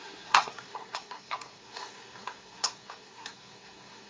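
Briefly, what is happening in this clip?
A small hobby tool picking and prying at a glued plastic model kit part: irregular light clicks, a few sharper snaps and short scrapes of the blade against the plastic as the part is worked loose.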